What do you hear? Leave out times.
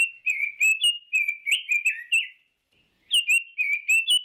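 Red-billed leiothrix (Pekin robin) singing.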